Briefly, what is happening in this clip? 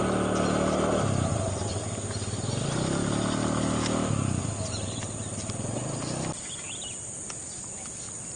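A motorcycle engine pulling away.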